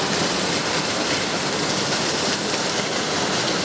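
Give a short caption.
Mountain waterfall dropping about 90 m in several steps, rushing steadily: an even, unbroken hiss of falling water.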